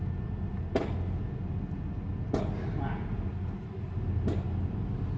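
Three sharp knocks, about one and a half to two seconds apart, over a steady low rumble.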